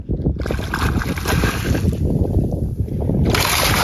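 Wind rumbling on a phone microphone with water sloshing, rising to a louder splashing rush near the end as a hooked redfish thrashes at the surface beside the boat.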